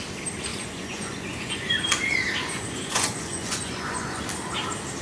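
Outdoor ambience of birds chirping: short high chirps repeat throughout, with a brief warbling call about one and a half seconds in, over a steady background hiss. A few sharp clicks sound along the way.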